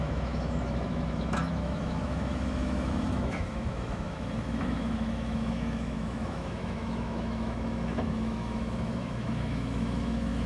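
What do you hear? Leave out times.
Hidromek 140 crawler excavator's diesel engine running steadily, with a few faint clicks and clanks from the working machine.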